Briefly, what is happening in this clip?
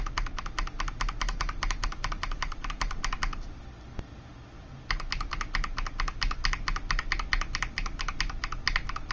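Fast typing on a mechanical keyboard fitted with linear switches: a rapid, dense run of keystroke clacks.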